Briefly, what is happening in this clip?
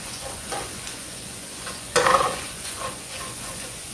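Small anchovies frying in oil in a grill pan, with a faint steady sizzle.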